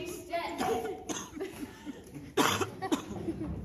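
A person coughs sharply about two and a half seconds in, with a smaller cough just after, over faint scattered speech.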